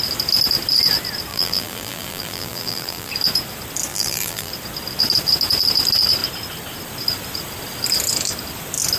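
Insects trilling in a steady, high-pitched chorus that swells louder several times, with a few short scratchy noises about three and a half and seven and a half seconds in.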